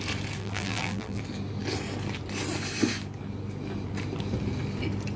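A person biting into and chewing a crunchy fried-chicken burger close to the microphone, with irregular crunches throughout. The burger's paper wrapper rustles as he handles it.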